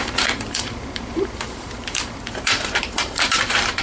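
Scattered light clicks and crinkles of plastic and paper packaging being handled as a Japanese DIY candy kit is opened.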